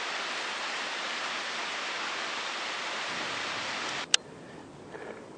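Steady rushing of a mountain torrent, the Civagno stream in its gorge. About four seconds in it cuts off with a click, leaving only a faint hiss.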